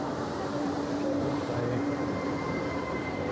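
Trenitalia Pop electric regional train pulling into a station platform: a dense steady rumble with a low hum, and a thin high squeal joining about halfway through as it comes to a stop.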